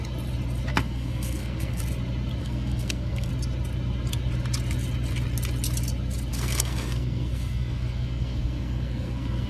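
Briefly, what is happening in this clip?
Small clicks, taps and rustles of fishing tackle and plastic bags being handled at an open tackle box, scattered irregularly, over a steady low hum.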